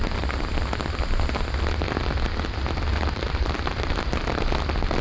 Zhonggua Rd., 桃米里 Puli Township - Walking in the rain
Walking in the rain, The sound of water streams, Traffic Sound, Cicadas cry